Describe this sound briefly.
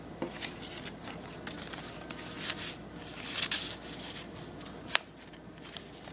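Sheets of origami paper being folded and creased by hand: irregular crinkling and rustling.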